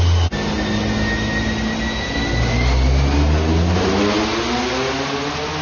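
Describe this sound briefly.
BMW M4's twin-turbo straight-six, breathing through an aftermarket cat-back exhaust and downpipe, does two wide-open-throttle dyno pulls.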